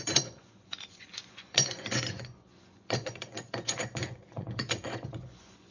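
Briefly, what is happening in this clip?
Chunks of machined aluminum scrap clinking and knocking against each other and against metal as they are handled and loaded, in many irregular strikes.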